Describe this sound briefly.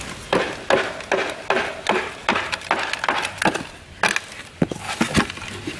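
A hammer striking a wooden box trap.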